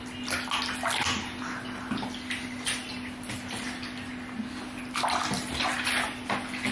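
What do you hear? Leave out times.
Bath water splashing and trickling in short spells as a baby is washed in a small plastic baby bath, with water poured over the baby from a cup.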